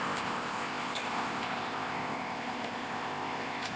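Steady road traffic and vehicle engine noise, with a pickup truck pulling away.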